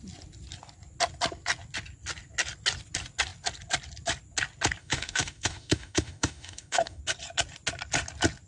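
Wooden pestle pounding whole small crabs in a mortar: a fast, even run of sharp crunching knocks, about four a second, starting about a second in. The crab shells are being crushed to a paste for soup.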